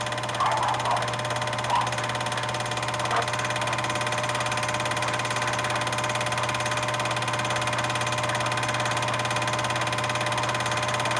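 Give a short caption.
Loud, steady buzzing hum made of several fixed tones, unchanging throughout.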